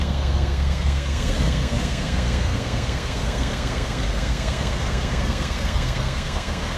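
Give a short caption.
Four-wheel-drive SUV's engine pulling through a flooded stream ford, its pitch rising and falling a few times as the driver works the throttle, over the steady rush and splash of the water.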